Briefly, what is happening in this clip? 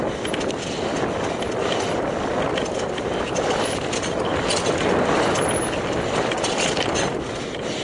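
Mountain bike riding down a trail: a steady rush of tyres on dirt and air over the microphone, with frequent clicks and rattles from the bike over bumps.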